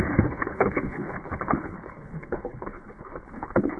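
Gingerbread house crunching apart under a hammer blow, then many small clicks and ticks of gingerbread and candy fragments falling and scattering on concrete, dying away.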